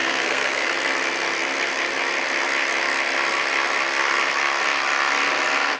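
Flex brushless cordless impact driver hammering steadily under full load as it drives a 4-inch lag screw into solid wood through a socket. It cuts off suddenly a little past five and a half seconds in, once the lag is seated.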